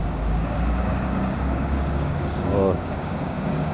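Steady low rumble of road traffic: vehicle engines on the road, with motorcycles passing. A short burst of a person's voice cuts in just under three seconds in.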